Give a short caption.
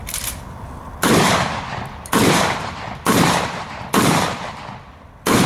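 Competition shotgun fire: a short high beep like a shot timer's start signal.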